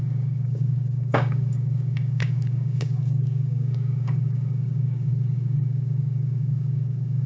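A steady low hum with a few faint, short clicks and taps scattered through it.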